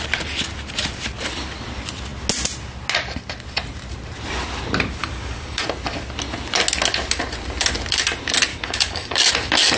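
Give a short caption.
Scattered metal clicks and knocks as a dirt bike's rear wheel and axle are worked into the swingarm.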